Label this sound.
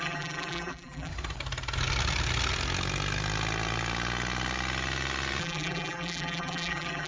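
tractor engine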